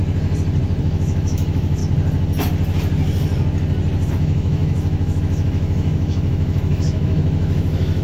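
A steady low rumbling hum throughout, like a running motor, with a few faint sharp clicks, the clearest about two and a half seconds in.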